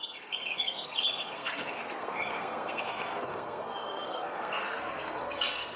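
Outdoor ambience of many songbirds chirping and twittering over a steady background hiss, fading in at the start. Two sharper, louder high notes stand out, about two seconds apart.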